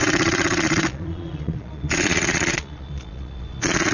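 Pneumatic impact wrench hammering as it tightens bolts on a Hero Splendor Pro motorcycle engine, in three bursts: one that stops about half a second in, a short one near the middle, and a longer one starting just before three and a half seconds in.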